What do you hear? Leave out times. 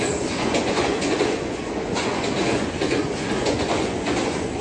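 A Class S14 diesel multiple-unit train pulls slowly into the station.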